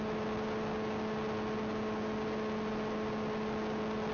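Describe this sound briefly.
Sky Surfer pusher glider's HiMax 2000kv brushless motor and APC 5.5x4.5 propeller running at steady cruise throttle, heard as an unchanging whine buried in heavy hiss from the analog FPV video link.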